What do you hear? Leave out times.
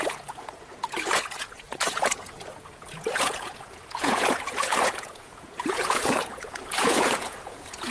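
Small lake waves lapping against rocks.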